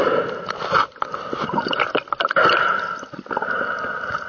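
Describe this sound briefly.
Underwater sound picked up through an action camera's housing: irregular knocks and gurgling water as a diver handles a speared grouper, over a steady high tone.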